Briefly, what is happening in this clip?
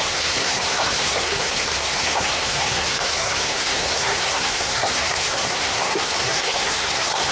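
Steady rush of running water.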